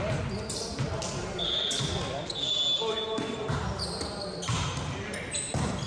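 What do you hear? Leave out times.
Indoor volleyball match: players' voices calling out and talking, with repeated short thuds of the ball being hit and bouncing on the court.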